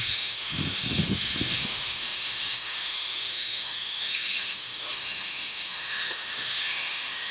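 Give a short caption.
Electric nail drill with a sanding band running steadily, whining as it files soft gel nail extensions.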